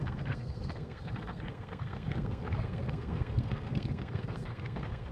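A vehicle driving along a road: steady deep rumble of engine and tyres, with wind buffeting the microphone.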